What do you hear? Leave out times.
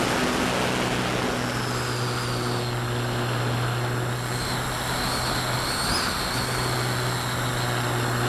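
Wind rushing over an action camera mounted on a Parkzone Radian electric glider as it glides.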